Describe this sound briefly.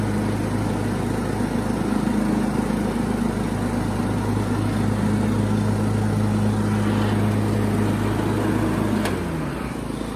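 Craftsman T110 riding lawn mower's engine running as the tractor drives across the grass.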